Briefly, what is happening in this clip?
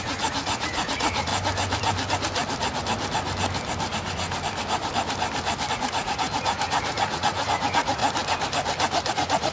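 The wood-saw blade of a Victorinox Huntsman Swiss Army knife cutting a dry branch with quick, even back-and-forth strokes.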